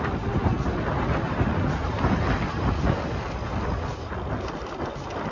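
Wind buffeting the microphone, with the rumble and rattle of a mountain bike riding over a rough dirt single-track trail.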